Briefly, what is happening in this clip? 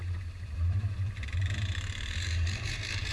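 Land Rover Discovery 2 engine droning low and swelling a few times as the truck is driven along an off-road trail.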